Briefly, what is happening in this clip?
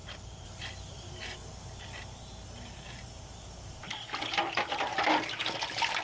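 Water splashing and running into a metal bucket as a wet rag is rinsed and wrung out.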